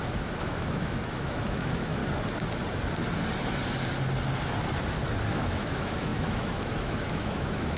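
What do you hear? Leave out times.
Floodwater rushing down a swollen storm channel, a steady rushing noise mixed with heavy rain.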